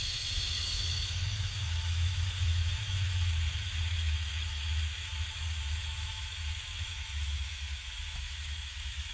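Wind buffeting the microphone of a selfie-stick camera riding a zipline: an uneven low rumble with a steady rushing hiss over it, gradually getting quieter.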